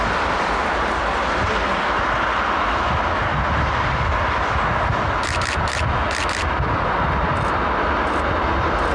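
Steady, distant rumble of traffic on the road beside the line, with the diesel snowplough train getting slightly louder as it approaches. A few faint clicks come about five to six seconds in.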